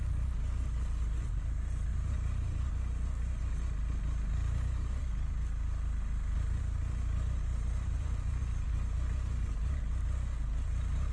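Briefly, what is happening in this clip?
A motorcycle engine running under a heavy low rumble.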